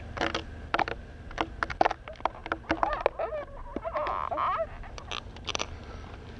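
Climbing spurs biting into spruce bark and a gloved hand scraping the trunk: a run of sharp crunches and scrapes, with a few short squeaky chirps in the middle.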